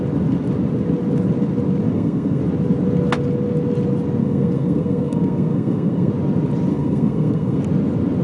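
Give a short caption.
Airbus A320 cabin noise at a window seat beside the engine: a steady rumble of engine and airflow with a held hum and a fainter, higher tone that drifts slightly down in pitch.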